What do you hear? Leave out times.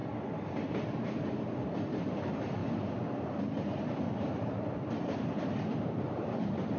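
Passenger coach of a superfast express train running at speed, heard from inside by the window.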